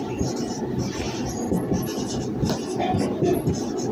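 Marker pen writing on a whiteboard: faint, irregular scratching strokes with a few small taps.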